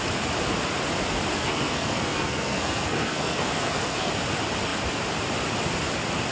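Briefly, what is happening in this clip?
Steady rushing of a shallow river running fast over rocks and riffles.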